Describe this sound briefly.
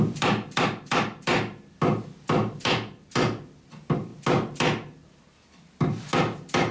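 Rapid wooden knocks in quick runs of several blows with short pauses between, as the wooden comb of a Windsor chair is driven down onto its spindles in a dry fit.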